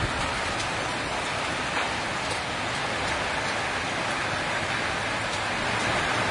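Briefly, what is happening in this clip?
Heavy rain pouring down in a nor'wester (kalbaisakhi) storm, a dense steady hiss.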